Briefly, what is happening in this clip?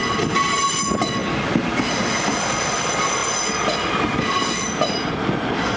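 Northern Class 150 Sprinter diesel multiple unit running past along the platform, its engine and wheels rumbling steadily.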